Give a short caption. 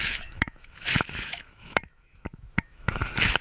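Close-up knocking and scraping rustles of a GoPro strapped to a dog as the dog moves and tumbles through grass.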